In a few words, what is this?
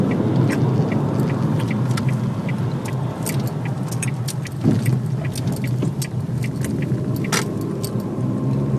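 car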